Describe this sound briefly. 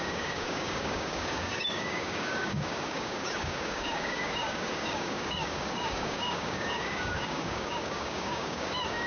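Steady rushing of a fast river, with scattered short high chirps over it and a few faint knocks.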